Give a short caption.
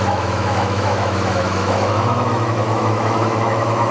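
Chevrolet square-body pickup's engine held at steady high revs under heavy load, straining in a truck tug-of-war pull.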